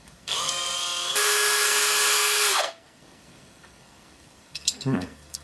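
Cordless drill boring a hole through a plastic e-bike battery-mount cover. It runs in two steps, the second louder, and winds down about two and a half seconds in. A few light clicks near the end.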